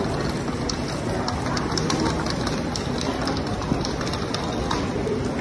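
Open-air ambience of a city square: a steady low background noise with many faint, short, high bird chirps scattered through it.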